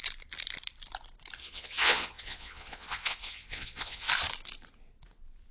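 Foil wrapper of a Magic: The Gathering booster pack being torn open and crinkled by hand: a dense crackling, with two louder crinkles about two and four seconds in, dying away near the end.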